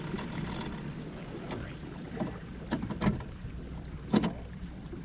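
Outboard motor on an aluminium fishing boat running steadily at trolling speed, a low hum with water and wind noise. A few short sharp knocks in the middle, two of them louder.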